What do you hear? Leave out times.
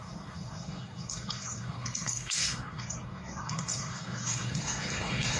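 Baby long-tailed macaque eating fruit: scattered wet smacks and clicks from its chewing.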